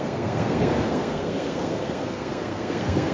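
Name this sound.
waves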